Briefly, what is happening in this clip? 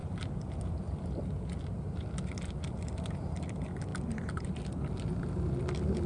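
Cats eating from small dishes: many quick little clicks and smacks of chewing, over a steady low rumble.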